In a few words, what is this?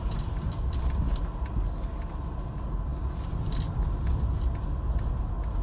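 car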